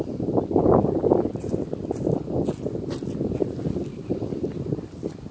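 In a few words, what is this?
wind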